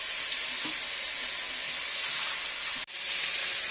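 Kitchen tap running, a steady hiss of water, which breaks off briefly about three seconds in and starts again.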